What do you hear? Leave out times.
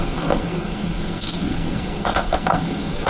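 Hands in nitrile gloves handling tools and the laptop on a rubber bench mat: scattered small clicks and taps.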